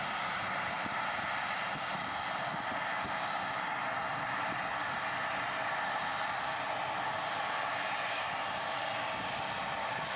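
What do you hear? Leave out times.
Jet engines of an Embraer E175 airliner, twin General Electric CF34-8E turbofans, whining steadily at low power as the aircraft taxis. The pitch holds level throughout, with several high tones over a rushing noise.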